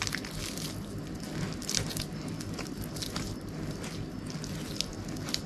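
Hands squishing and kneading sausage mince into a sticky flour-and-water dough on a wooden chopping board, in irregular short squishes and pats over a steady low hum.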